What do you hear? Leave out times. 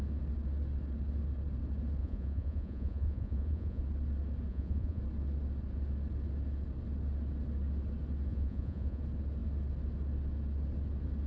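Steady road noise from inside a car cruising on a motorway: a constant low rumble of tyres and engine with an even hiss above it.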